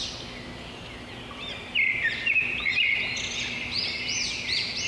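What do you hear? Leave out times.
Birds singing.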